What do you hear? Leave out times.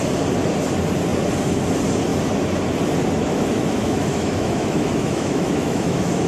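R160 subway car running at speed, heard from inside the car: a loud, steady rumble of wheels on the rails and the running gear.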